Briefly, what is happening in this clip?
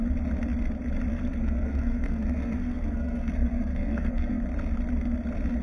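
Steady rumble of wind buffeting a bicycle-mounted action camera's microphone, mixed with tyre and road noise from riding.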